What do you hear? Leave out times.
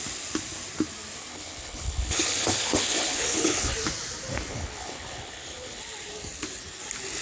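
Chopped tomato, grated carrot and onion sizzling in oil in a metal kadai while a metal spatula stirs them, scraping and clicking against the pan.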